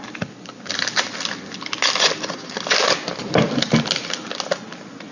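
A trading-card pack's wrapper being torn open and crinkled in hand: a run of rustling, tearing bursts that starts about half a second in and dies away near the end.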